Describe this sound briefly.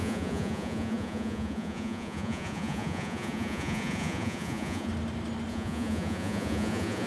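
Scania N94UB single-deck bus heard from inside the saloon while under way.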